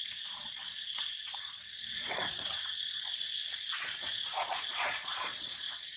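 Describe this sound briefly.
Steady chorus of insects, a continuous high buzzing and trilling, with a few short, faint clicks and rustles over it.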